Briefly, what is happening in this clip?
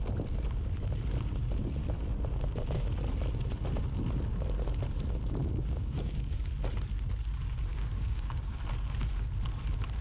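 Wind buffeting a ride camera's microphone in a constant heavy rumble, mixed with the rattle and knocks of a mountain bike running fast down a rough, rocky trail.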